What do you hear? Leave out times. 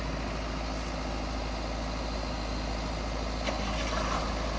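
Heavy diesel engines of a backhoe loader and a tipper truck running at idle.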